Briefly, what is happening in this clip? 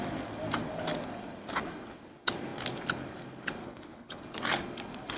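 A person chewing a mouthful of food with wet mouth clicks.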